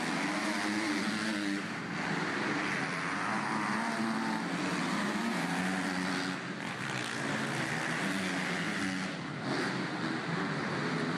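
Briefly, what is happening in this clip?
Several motocross dirt bike engines racing together, revving up and down. There are brief dips in the noise a few times, as throttles close.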